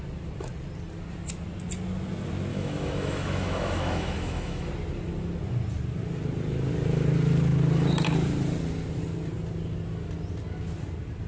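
A motor vehicle's engine runs in the background as a low hum, swelling as it passes about seven and a half seconds in, with a brief whine at its loudest. A few faint clicks come from wires being handled.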